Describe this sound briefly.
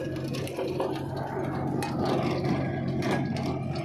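VST Shakti compact diesel tractor engine running steadily under load while its gear-drive rotavator churns dry soil, the tines and housing rattling and scraping with frequent irregular clicks.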